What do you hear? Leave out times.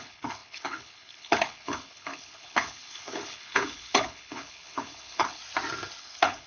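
Garlic frying in hot oil in a pan, sizzling steadily, with a utensil clacking and scraping against the pan as it is stirred.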